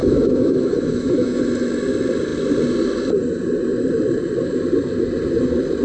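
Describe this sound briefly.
Underwater ambience picked up by a camera in a dive housing: a dense, muffled low rush of water noise, steady throughout, with faint steady tones above it.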